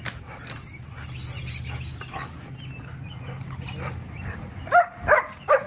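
Two dogs tugging a pine branch: a low steady growl with the branch rustling, then three loud barks in quick succession near the end.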